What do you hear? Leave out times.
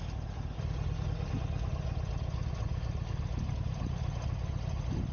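Harley-Davidson Iron 883's air-cooled V-twin engine running, with road and wind noise.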